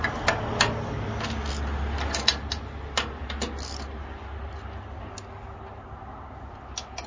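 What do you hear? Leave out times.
Irregular sharp metallic clicks and clinks of a hand wrench working the blade-tracking adjustment bolts on a Thomas bandsaw mill's wheel housing.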